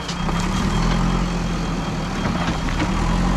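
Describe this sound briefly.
Diesel engine of a JCB 3DX backhoe loader working under load, revving up and falling back again and again as it scoops and lifts its front bucket.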